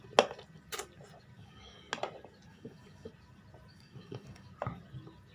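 A person eating ramen noodles with chopsticks: several short, sharp clicks and smacks, the loudest about half a second in and another at one second, with quiet chewing between them.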